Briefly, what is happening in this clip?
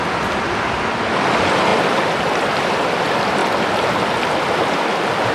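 Shallow river water running over rocks.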